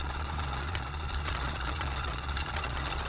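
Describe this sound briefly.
Microlight trike engine running steadily on the ground.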